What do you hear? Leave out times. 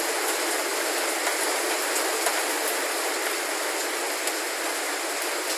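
Heavy rain falling steadily: a dense, even hiss with frequent sharp ticks of drops striking close by.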